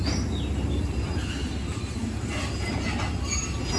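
Freight train of railway tank cars rolling slowly past, a steady low rumble with a faint high wheel squeal near the start.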